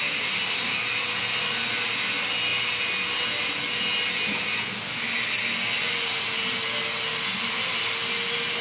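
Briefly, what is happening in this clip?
Hand-cranked galvanized poultry scalder turning its mesh basket.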